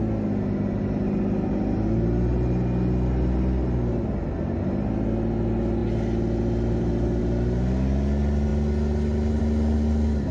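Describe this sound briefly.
Polaris side-by-side's engine running on the move, its pitch climbing and falling repeatedly as the throttle is worked, with a steady rush of wind and road noise.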